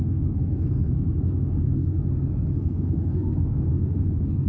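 Inside the cabin of an Airbus A350-900 taxiing: a steady low rumble from its Rolls-Royce Trent XWB engines at taxi power and the aircraft rolling along the taxiway.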